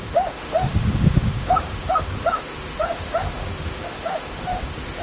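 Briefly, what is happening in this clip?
Hunting hounds giving tongue on the trail of a hare.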